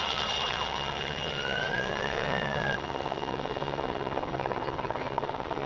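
Twin-turboshaft PZL W-3 Sokol helicopter hovering, its rotor and turbine noise running steadily with a constant high whine.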